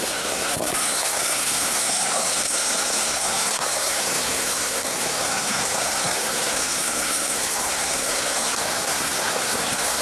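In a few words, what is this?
river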